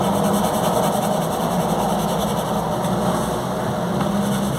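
A coloured pencil shading on paper, blending a gradient from dark to light. It is faint beneath a steady hiss.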